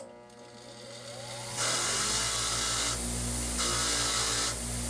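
Bench grinder switched on, its motor whine rising as it spins up to speed, then a soft wire wheel scrubbing corrosion off a Tillotson HS carburetor part in loud rasping passes with short breaks.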